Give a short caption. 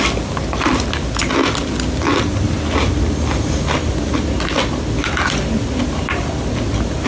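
Chewing of a crisp lettuce salad, irregular crunches, with a plastic fork now and then clicking and scraping in a plastic salad bowl.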